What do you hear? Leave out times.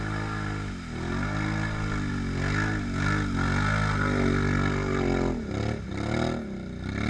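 ATV engine revving up and down over and over as the quad works through deep mud and water.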